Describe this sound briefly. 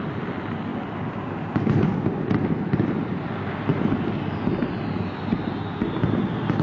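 Aerial fireworks shells bursting in a rapid, continuous barrage, the booms blending into a steady rumble.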